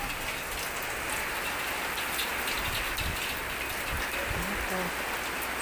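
Heavy rain falling steadily, blown onto a tiled balcony, with a few faint clicks.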